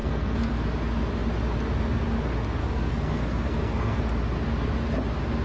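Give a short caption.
A loud, steady mechanical drone with a low hum underneath.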